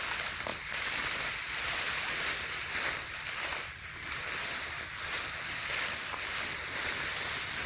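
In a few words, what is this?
grass rustling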